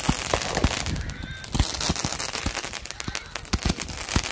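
A consumer fireworks cake firing: a rapid, irregular string of pops and crackles as coloured comets with crackling tails shoot up.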